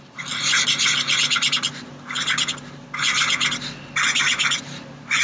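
Art marker nib scratching across a sheet of shrink plastic as it is coloured in, in five short bouts of scratching with brief pauses between, the first the longest.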